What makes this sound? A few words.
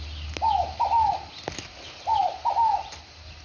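dove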